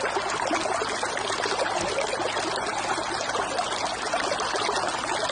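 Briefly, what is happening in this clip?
Water from a bamboo fountain spout pouring and trickling steadily into a basin.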